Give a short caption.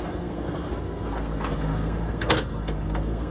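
A JCB backhoe loader's diesel engine runs steadily.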